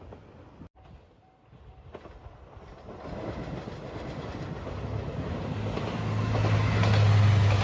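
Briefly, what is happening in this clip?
JR Shikoku 2700 series diesel limited-express trains passing on the line. First the yellow Anpanman-liveried train approaches, passes with wheels clattering over the rail joints, and fades.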